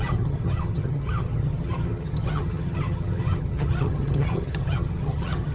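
Boat engine running with a steady low hum. Over it come short high squeaks, about two a second.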